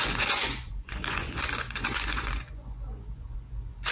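Plastic 3x3 speed cube clacking as its layers are turned in a fast burst of moves, followed about a second in by a second, quieter run of turns.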